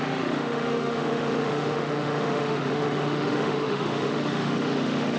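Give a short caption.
Poulan Pro PP521ES snowblower's 136cc four-stroke single-cylinder engine running steadily under load while its single-stage auger throws snow.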